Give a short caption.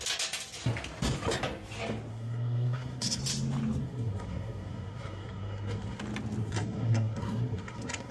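Metal knocks and rattles as a sheet-metal blower housing with its squirrel-cage wheel is handled.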